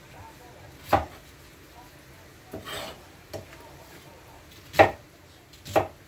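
Kitchen knife chopping vegetables on a cutting board: four sharp, irregularly spaced knocks, with a softer scrape between them.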